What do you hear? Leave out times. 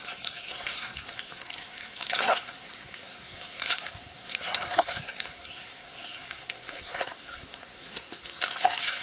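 Hands digging and groping in wet river mud and shallow water, with irregular sloshing, squelching and dripping as freshwater clams are pulled out. A few sharp clacks break in.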